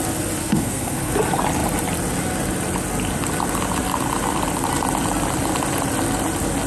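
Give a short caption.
Hot water streaming from an electric thermo pot into a cup, over beef sizzling in a frying pan on an induction hob.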